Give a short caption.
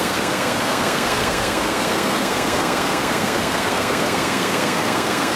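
Steady rush of a cascading mountain stream: an even, unbroken hiss of water.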